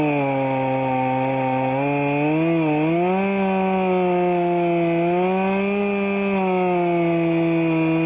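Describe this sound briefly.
Stihl MS 441 Magnum two-stroke chainsaw with a 36-inch bar at full throttle, cutting noodles along the grain of a big red oak round. The engine pitch sags under load and recovers over and over.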